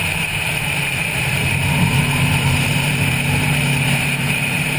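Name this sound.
car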